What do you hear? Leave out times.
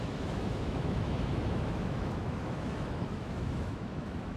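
Sea surf breaking on a sand beach, with wind buffeting the microphone: a steady rushing noise.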